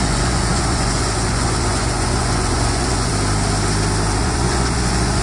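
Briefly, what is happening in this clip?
Tractor engine and the PTO-driven thresher it powers running steadily at working speed while dry crop plants are fed into the threshing drum. The sound holds steady and loud, with no pause or change.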